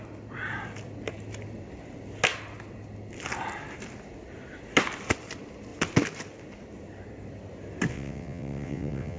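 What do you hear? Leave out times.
A large Bark River Bravo Crusader chopping knife chopping into a thin tree trunk of fairly soft wood.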